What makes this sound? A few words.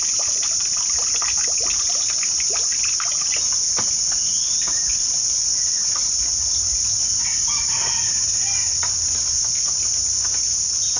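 insects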